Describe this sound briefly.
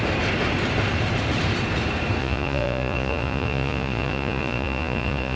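BR Class 47 and DRS Class 20 diesel locomotives running, a loud steady engine noise.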